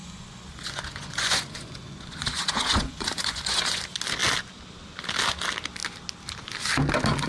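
Clear plastic packaging crinkling as sealed grill accessories are handled, in irregular rustles, loudest about seven seconds in.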